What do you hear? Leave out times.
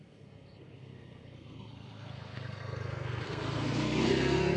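Motor vehicles passing by on a road.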